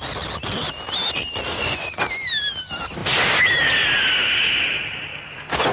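Film soundtrack effects for a fight: high, thin shrieks that slide downward in pitch, layered over a loud hiss, with a few sharp knocks or thuds near the end.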